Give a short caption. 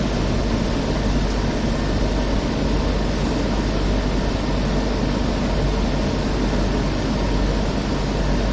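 Steady cabin noise inside a Hong Kong Peak Tram funicular car: a low hum under an even hiss, with faint steady whines and no distinct events.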